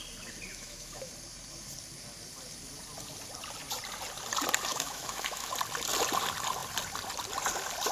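Pond water splashing and trickling as a crowd of fish churns at the surface. It is quieter at first, then louder with many small splashes from about three and a half seconds in.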